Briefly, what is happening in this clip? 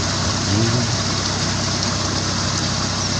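Narrowboat engine idling in a filling canal lock, over the rush of water pouring through the open gate paddles.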